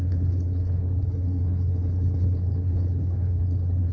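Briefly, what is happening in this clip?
Steady low cabin rumble of an Embraer E195 climbing out, heard beside its GE CF34-10E turbofan engine, the engine noise and rushing airflow merged into one even drone.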